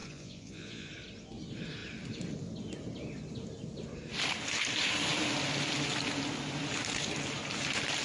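Giant honey bee colony buzzing: a dense, steady hum that starts abruptly about halfway through, with a few sharp clicks over it. Before that, only faint outdoor background.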